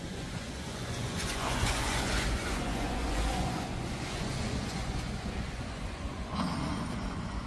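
Thunder rumbling in the distance, a deep rumble that swells about one and a half seconds in and fades after a couple of seconds, over a steady hiss.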